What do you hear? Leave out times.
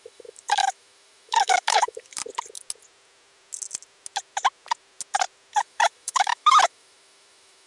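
Sony a6400's rear control wheel and buttons clicking as they are worked through the date/time and menu screens.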